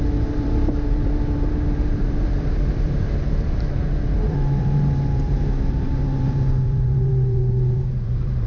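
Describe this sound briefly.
Lotus Exige S engine running hard at track speed, heard from inside the cabin, with wind and road noise.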